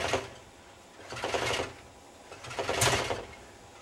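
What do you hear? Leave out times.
Cold-soaked Rotax 582 two-stroke twin being turned over by hand-propping.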